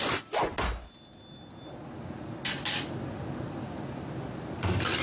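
A series of short, sharp knocks and clacks: four in quick succession in the first second, two close together near the middle, and two more just before the end.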